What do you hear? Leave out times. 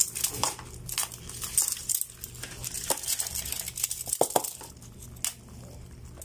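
Clicking and clattering of live crabs' shells and legs against one another and the sides of a plastic basin, in dense, irregular rattles, over a low steady hum.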